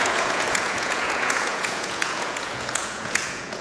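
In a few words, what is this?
applause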